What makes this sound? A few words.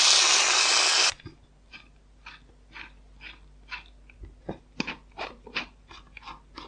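aerosol spray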